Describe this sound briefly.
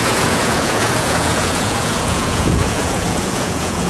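Water pouring from a wooden sluice flume and splashing onto rocks.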